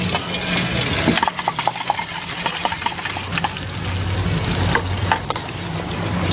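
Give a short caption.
Metal spatula clanking and scraping against a steel wok while beaten egg fries and sizzles in hot oil.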